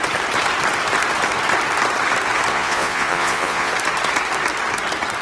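Audience applause: steady, dense clapping from many hands.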